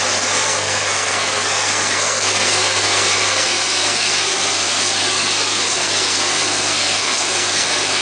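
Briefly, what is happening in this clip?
Small rotary bottle unscrambler running, sorting plastic bottles out of its hopper bowl into a chute: a steady mechanical whir and hiss over a low hum.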